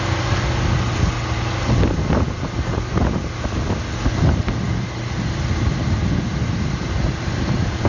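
Motorboat engine running steadily under way, with wind buffeting the microphone and the wake rushing; the gusts pick up about one and a half seconds in.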